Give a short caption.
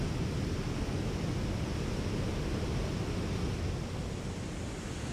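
Steady rush of water pouring over a concrete dam spillway, mixed with wind buffeting the microphone.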